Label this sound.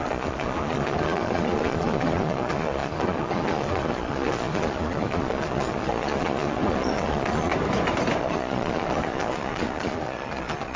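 steam locomotive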